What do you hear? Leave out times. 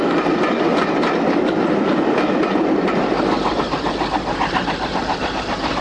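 Steam-hauled passenger train running past, its coaches rumbling and clattering over the rail joints.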